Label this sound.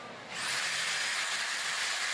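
power drill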